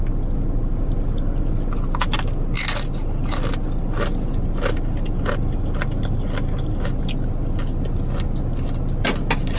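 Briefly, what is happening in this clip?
Eating sounds: scattered crunches and clicks of bites of tortilla chips and a fork scraping in a paper bowl, over the steady low hum of a car's cabin.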